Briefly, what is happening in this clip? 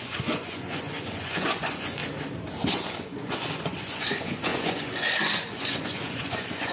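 Plastic packaging and white foam wrapping crinkling and rustling as hands unwrap a parcel, with irregular crackles throughout.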